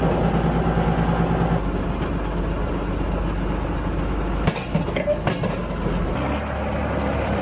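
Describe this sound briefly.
Fendt Favorit 614 LSA tractor's six-cylinder diesel engine running as it pulls a grading box.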